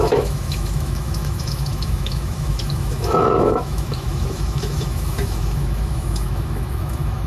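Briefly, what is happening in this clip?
Ghee sizzling steadily in a steel pot.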